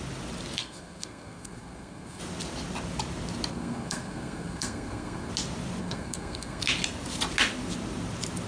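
Fingernail picking at and peeling the thin backing film off a sand-art board, making about ten sharp, scattered clicks over a quiet room, the loudest near the end.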